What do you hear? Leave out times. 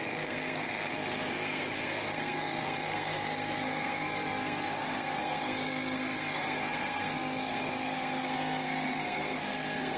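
Small 12-volt DC water pump of an automatic egg washer running steadily, a constant hum with a few held tones under a hiss of water jets spraying over the brush rollers.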